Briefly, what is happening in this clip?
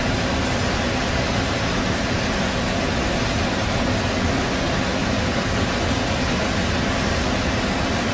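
Gokak Falls on the Ghataprabha River: a steady rush of heavy water pouring over the cliff.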